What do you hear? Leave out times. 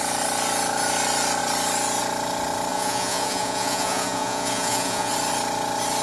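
Siphon-feed spray gun hissing as it sprays paint, over the steady hum of the air compressor that feeds it. The hiss thins out briefly several times as the trigger is let off.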